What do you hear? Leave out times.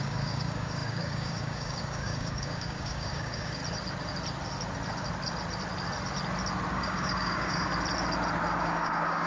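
Outdoor ambience.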